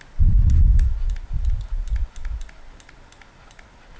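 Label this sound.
clicks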